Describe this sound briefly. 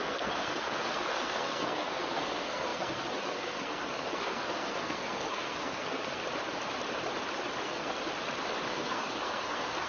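A small rocky mountain stream running over stones and through shallow riffles.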